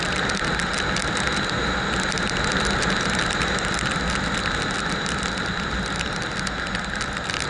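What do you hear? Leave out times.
Motorcycle on the move: a steady rush of wind and running noise, with occasional small clicks.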